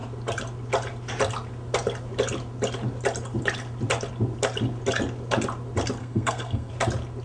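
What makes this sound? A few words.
dog drinking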